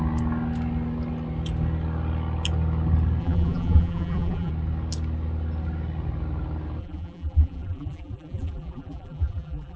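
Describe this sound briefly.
Steady low rumble of motor traffic.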